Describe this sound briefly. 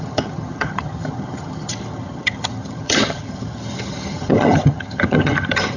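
Light clicks of metal parts being handled.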